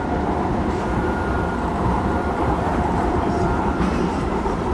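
Docklands Light Railway train running, heard from inside the carriage: a steady rumble with faint thin whining tones over it.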